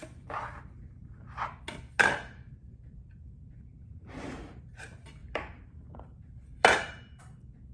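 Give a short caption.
Glass pie plate being turned and shifted on a table while a crust edge is worked: about a dozen short scrapes and clinks of glass, a few of them sharp and loud.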